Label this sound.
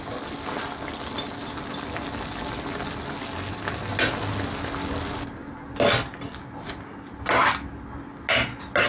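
boiling curry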